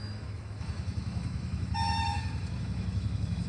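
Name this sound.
vehicle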